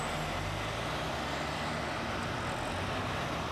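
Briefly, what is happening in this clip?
Street traffic with diesel city buses passing.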